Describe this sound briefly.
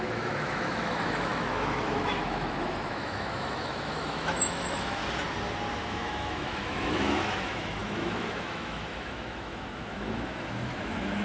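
Cars on a road.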